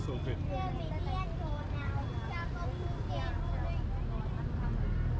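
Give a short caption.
Street traffic, mostly motor scooters, running as a steady low rumble, with people talking nearby and a few short high tones.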